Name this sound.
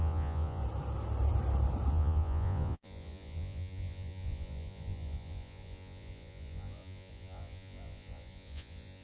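airplane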